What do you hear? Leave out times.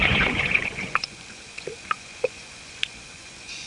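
Scuba diver breathing underwater through a regulator: a short hiss of inhaling.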